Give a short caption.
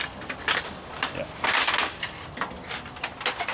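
Thin sheet-metal chimney pipe of a small tent wood stove clattering as it is handled and fitted onto the stove's chimney collar: irregular metallic clicks, knocks and rattles.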